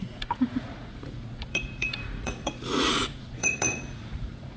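Metal cupping spoons clinking against glasses of brewed coffee several times, each tap with a short high ring. About three seconds in there is a brief noisy rush, a slurp of coffee from a spoon, drawn in with air to spread the aroma.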